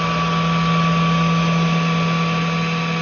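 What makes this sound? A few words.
CNC spindle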